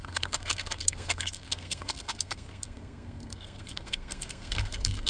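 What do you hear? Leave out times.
Close-miked eating sounds of a cheeseburger being chewed: many short wet clicks and smacks from the mouth, with soft squishes. A low steady hum runs underneath.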